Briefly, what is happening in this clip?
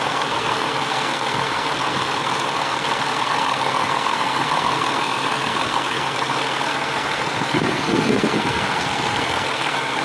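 Heavy diesel truck engine idling steadily.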